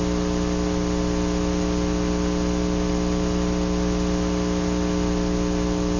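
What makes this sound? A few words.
mains hum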